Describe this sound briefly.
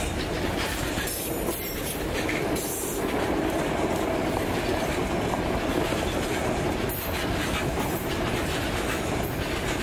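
A long freight train's boxcars and hopper wagons rolling past close by: a loud, steady noise of steel wheels running along the rails.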